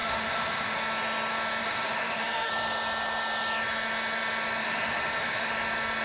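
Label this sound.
machine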